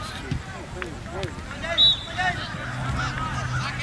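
Shouts and calls of players and spectators at an outdoor youth soccer match, short and scattered. About two seconds in comes a brief high whistle-like chirp, and near the end a low steady hum.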